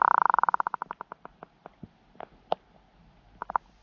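An animal call: a fast series of pulses that slows down and fades away over about a second and a half, followed by a few scattered single clicks.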